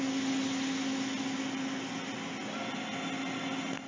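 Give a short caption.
Makino A77 CNC horizontal machining center running, a steady hum held on one tone. A few brief whines and several sharp clicks sound over it.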